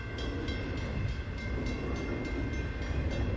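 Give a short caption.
CP double-stack intermodal train rolling past a level crossing: a steady low rumble and rattle of the container well cars on the rails, with the crossing's warning bell ringing over it.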